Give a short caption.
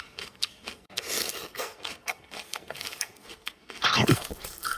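Crunchy food being bitten and chewed, ASMR-style.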